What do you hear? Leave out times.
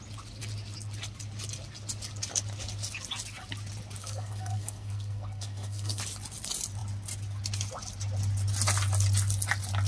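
Yorkshire terrier puppies scampering on gravel: scattered clicks and crunches of paws and stones.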